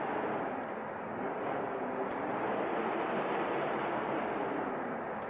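Snowstorm wind blowing as a steady rushing hiss that swells and eases slightly, dipping a little about a second in.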